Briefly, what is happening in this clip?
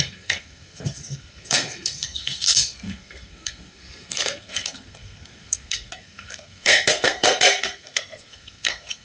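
Hard plastic toy iron being handled and turned over: scattered sharp clicks and taps of plastic.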